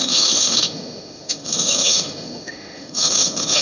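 A wooden pencil twisted in a handheld plastic pencil sharpener, the blade shaving off wood and lead in three strokes about one and a half seconds apart.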